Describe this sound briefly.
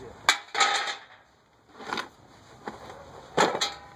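Metal clanks and clicks of bolts and tools being worked on a steel mower frame.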